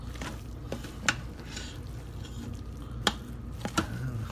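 A spoon stirring shredded chicken and rice in the stainless steel inner pot of an Instant Pot. There are a few sharp clicks where the spoon knocks against the pot.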